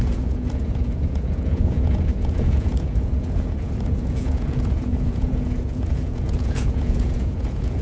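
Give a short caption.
Empty 40-foot Blue Bird RE school bus under way, heard from the driver's seat: steady low rumble of its rear-mounted CNG engine together with road noise. A hum that rises and falls a little runs through it, and there are occasional clicks and rattles.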